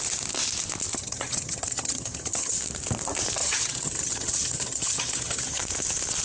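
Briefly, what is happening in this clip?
Wood campfire burning, crackling and popping with a dense run of small snaps over a steady hiss.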